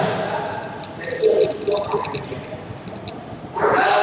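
Low background with a faint, muffled voice about one and a half to two and a half seconds in, and a few light clicks.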